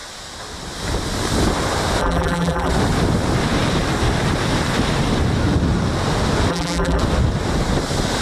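Strong storm wind buffeting the microphone: a loud, rumbling rush of gusts that rises sharply about a second in and stays loud.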